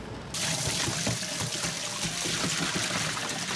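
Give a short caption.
Water and a load of gizzard shad tipped from a cooler into a stainless-steel sink.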